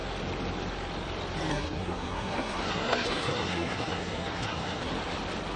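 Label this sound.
ocean surf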